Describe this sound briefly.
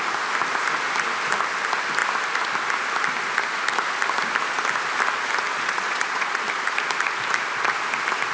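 Large assembly applauding: many people clapping at once, steady and unbroken.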